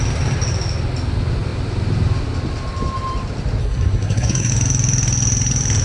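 Motorcycle engine running steadily while riding at low speed, with road noise. A steady high whine comes in about four seconds in.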